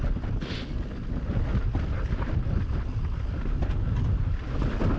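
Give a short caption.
Enduro motorcycle engine revving and easing off again and again while riding a rough trail, with scattered knocks.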